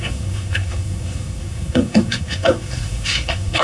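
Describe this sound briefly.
Scattered clicks and knocks of a Mud Buddy transmission's metal parts being handled and seated onto the motor by hand.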